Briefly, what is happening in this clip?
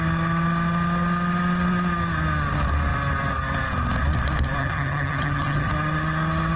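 Rotax 125 Mini Max two-stroke kart engine heard onboard at racing speed. Its pitch climbs steadily as the kart accelerates along each straight.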